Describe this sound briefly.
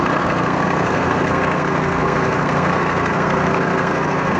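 Bridgeport milling machine running at about 700 RPM, its fly cutter taking a cut across oiled mild-steel parts. A steady, noisy mechanical running sound with a constant hum, made noisy by the machine's cooked (worn-out) variable-speed drive bushing.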